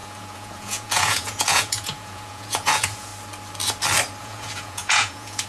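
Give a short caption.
Small carving knife cutting through watermelon rind in a series of short crisp strokes.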